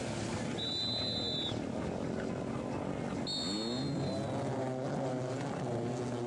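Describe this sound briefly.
Several racing jet-ski engines at a race start: engines running under noise, two high signal blasts.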